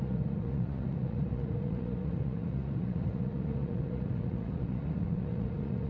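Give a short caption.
Airbus A320 cabin noise on approach, heard inside the cabin over the wing: a steady low rumble of engines and airflow with a constant hum on one note.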